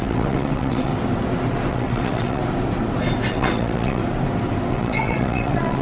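Plastic braces-colour swatch cards on a ring clicking against each other as they are flipped, a few quick clicks a little past halfway, over a steady low rumble.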